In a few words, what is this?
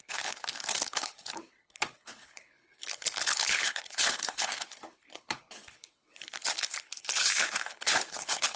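card pack wrapper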